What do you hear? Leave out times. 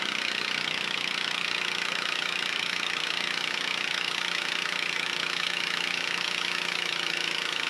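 Modified pulling garden tractor engine running hard under load as it pulls the sled down the track, loud and steady.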